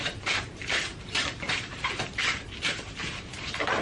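A deck of tarot cards being shuffled by hand: soft, short strokes of the cards sliding against each other, about two a second.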